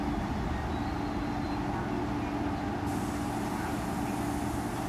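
Electric commuter train standing at a platform, its equipment giving a steady hum with one clear steady tone; a high hiss joins about three seconds in.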